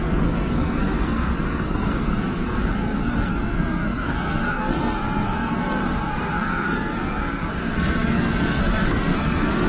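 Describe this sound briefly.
MTR Tung Chung line K-Train running at speed between stations: a steady rumble and rush of the moving train.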